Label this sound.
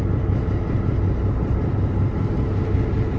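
diesel locomotive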